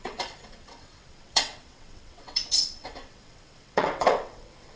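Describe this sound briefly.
Hammer blows on a stainless-steel buckler's sheet-metal flange over an anvil: about ten irregular strikes, some leaving a short metallic ring.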